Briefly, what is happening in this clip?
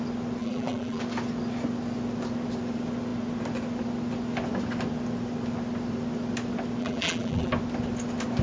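Small clicks and rustles of a test probe's cable and BNC connector being handled and fitted to a handheld oscilloscope.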